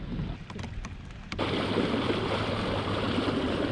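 A few faint knocks of kayak gear being handled, then about a second and a half in a sudden switch to a steady rushing noise of wind and water out on the lake.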